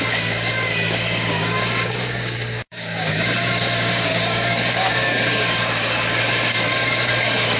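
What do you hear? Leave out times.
Bulldozer's diesel engine running steadily under a constant drone.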